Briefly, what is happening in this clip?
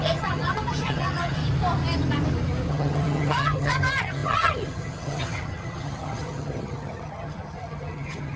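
Loud, steady low rumble of a large vehicle's engine, with voices and shouts over it.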